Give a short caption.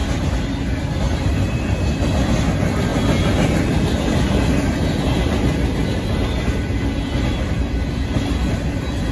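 Covered hopper cars of a Union Pacific grain train rolling steadily past at a grade crossing, their wheels clacking on the rails.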